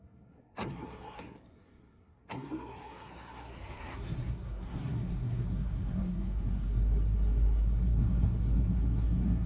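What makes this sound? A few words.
truck engine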